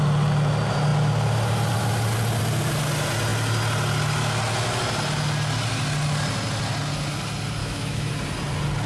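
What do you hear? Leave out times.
DF200 diesel-electric locomotive pulling away with a train.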